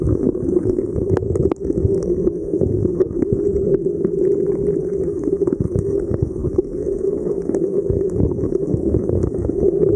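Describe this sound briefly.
Underwater reef ambience picked up by a camera submerged in the sea: a steady, muffled water noise dotted with scattered faint clicks and crackles.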